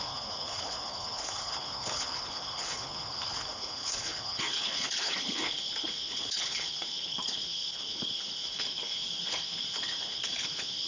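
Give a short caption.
Steady chorus of night insects, heard as two constant high-pitched trills. Scattered clicks and knocks run through it.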